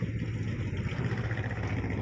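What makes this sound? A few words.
machine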